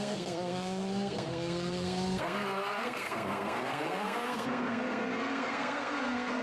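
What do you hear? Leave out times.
Lancia Delta racing car's engine revving hard through the gears, its pitch climbing steeply and dropping back at each shift or lift, over and over as it drives the course. The sound jumps abruptly a few times where separate passages are joined.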